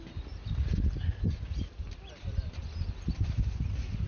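Irregular low thuds and rumble of handling noise on a handheld phone's microphone as it is carried along at walking pace, with faint voices in the background.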